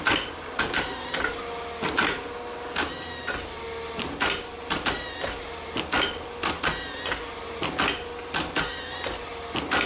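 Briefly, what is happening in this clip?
Hydraulic forging press running with a steady motor hum while it squeezes a red-hot steel billet.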